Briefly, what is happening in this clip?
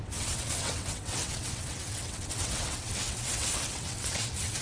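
Crinkling and rustling of packaging as small blind-bag packets are rummaged out of a bag.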